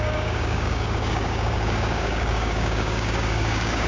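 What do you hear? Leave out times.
Several diesel farm tractors driving past one after another, their engines running steadily.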